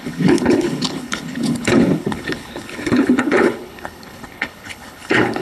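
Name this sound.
stones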